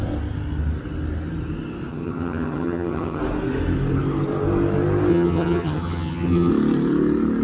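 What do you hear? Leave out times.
Street traffic on a busy multi-lane road: car engines passing, several of them accelerating with rising pitch.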